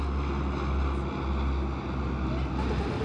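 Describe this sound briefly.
Grumman E-2C Hawkeye's twin turboprop engines droning as it climbs away after takeoff: a steady low propeller hum.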